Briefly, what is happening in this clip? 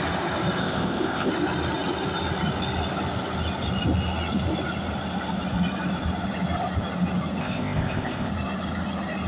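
Caterpillar 140K motor grader's diesel engine running steadily under load as the grader cuts and spreads gravel, with a thin high metallic squeal above the engine hum.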